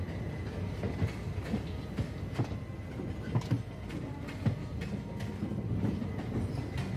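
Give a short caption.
Express passenger train running at speed, heard from an open coach doorway: a steady rumble of the wheels with rapid clatter over rail joints and points.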